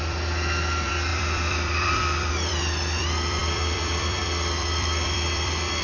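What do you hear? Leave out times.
Electric wine opener's motor whirring as it works the cork out of a wine bottle.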